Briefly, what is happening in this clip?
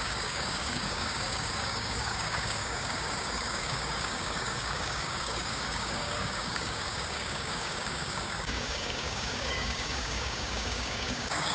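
Water cascading over a stacked-stone fountain wall into its basin: a steady rushing splash.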